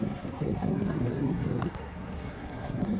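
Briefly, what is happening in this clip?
Wind buffeting the microphone and boat noise over open sea, steady throughout.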